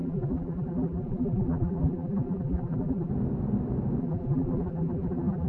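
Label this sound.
car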